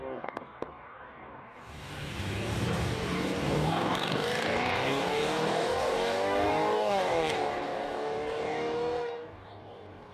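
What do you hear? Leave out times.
Performance car engines accelerating hard one after another, each revving up in pitch and breaking off at gear changes.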